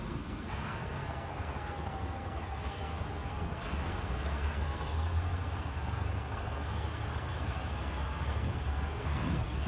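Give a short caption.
Steady low rumble of a moving vehicle.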